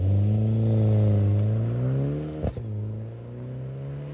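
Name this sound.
car engine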